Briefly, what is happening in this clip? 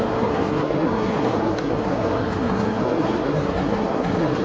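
Steady running noise of a rail vehicle travelling along the track, with a constant hum under it and no change in speed.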